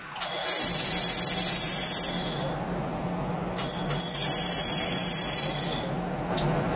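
Handheld fiber laser welder (Acctek AKQH-1000) welding stainless steel with wire feed: two bursts of high, hissing sizzle, each about two seconds long, over a steady lower hiss from the machine.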